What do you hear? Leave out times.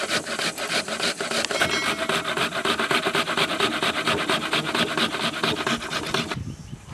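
Metal box grater rasping in rapid, even strokes as food is grated on it into a glass bowl.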